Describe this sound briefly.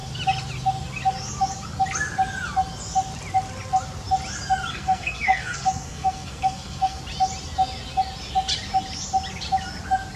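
Birds calling.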